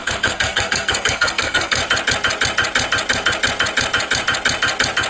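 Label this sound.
diesel engine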